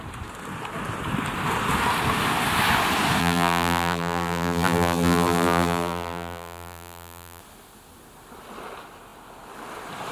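Small waves washing up a sandy beach: a long hiss of surf that swells, holds and then fades about two-thirds of the way through, followed by softer lapping of the water.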